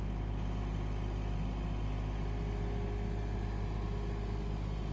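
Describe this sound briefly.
Kaeser M27 mobile compressor's Kubota diesel engine starting.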